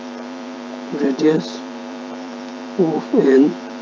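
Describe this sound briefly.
Steady electrical mains hum in the recording: a constant low buzz with many overtones.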